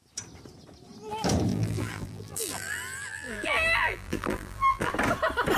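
About a second of silence, then a sharp knock and a person's voice crying out, with several more knocks near the end.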